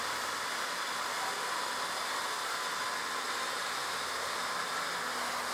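Handheld electric car polishers running steadily on a car's painted hood: a continuous whirring hiss with a faint steady whine.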